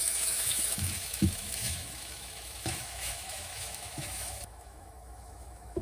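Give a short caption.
Kimchi fried rice sizzling in a frying pan as a spatula stirs it, with a few soft knocks of the spatula against the pan.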